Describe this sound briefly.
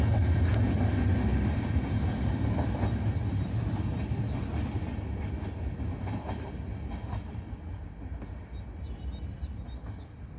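Vivalto double-deck regional train, hauled by an E464 electric locomotive, pulling away and running off along the line.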